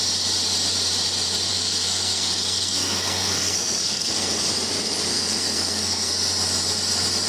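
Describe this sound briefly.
Jeep driving along a road: a steady engine drone with tyre and wind noise, heard as a constant low hum under a strong hiss.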